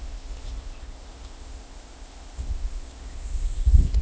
Grass Lake Sanctuary - Western Wetlands
This is the edge of the western wetlands at GLS, an area which people never explore..
MI, USA, 18 July 2010, 01:59